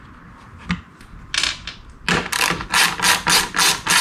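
Hand ratchet with a 5/16 socket clicking as it backs out a screw: a lone click and a short rattle, then from about halfway in a fast, even run of clicks, about five or six a second.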